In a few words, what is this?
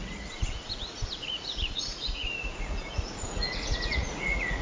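bird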